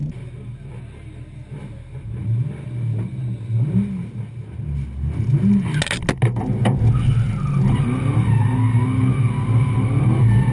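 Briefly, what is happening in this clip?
Toyota Supra drift car's engine ticking over with a few short revs.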